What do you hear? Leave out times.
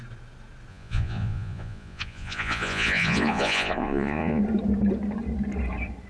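Water sloshing, splashing and gurgling around a trailer-mounted camera at the waterline as the boat trailer backs into the water and the camera goes under.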